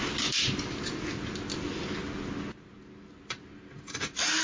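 Handling clicks, with a sharp click about half a second in, then near the end a cordless drill-driver runs briefly, driving a small screw into the printer's sheet-metal frame.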